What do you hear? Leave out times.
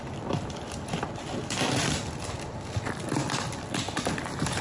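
Gift wrapping on a parcel being handled and opened by hand: irregular crinkling and rustling with scattered sharp crackles.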